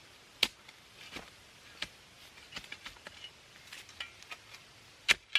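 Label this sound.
knocks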